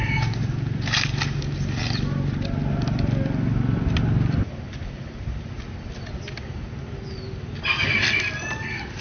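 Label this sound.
rooster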